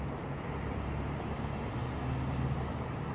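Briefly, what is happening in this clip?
Steady roar of traffic on a busy multi-lane highway, the low rumble of passing vehicles swelling and easing.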